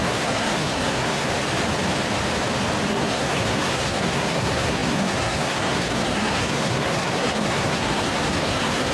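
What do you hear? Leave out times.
Rain-swollen waterfall pouring over rock into a ravine: a steady, loud rush of falling water.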